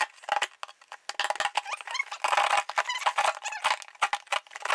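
A pen drawing on a cardboard box in short, scratchy strokes, with squeaks now and then.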